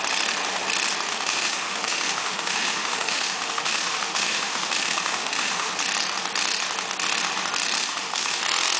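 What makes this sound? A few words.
dragster engine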